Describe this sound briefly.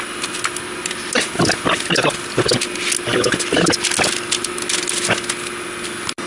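Small pieces of adhesive tape being torn off and pressed down by hand over parchment paper.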